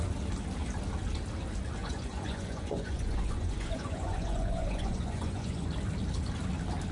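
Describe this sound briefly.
Water trickling and dripping steadily.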